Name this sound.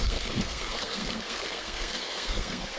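waves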